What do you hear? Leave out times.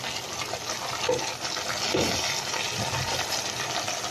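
Pot of chicken broth and glass noodles simmering faintly on a gas burner, with an even soft bubbling.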